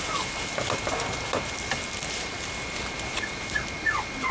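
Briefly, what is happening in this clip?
Mame shiba puppy whimpering.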